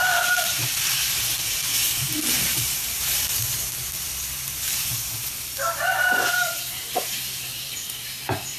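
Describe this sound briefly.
Chicken and shredded ginger sizzling in a wok while a spatula stirs and scrapes the pan.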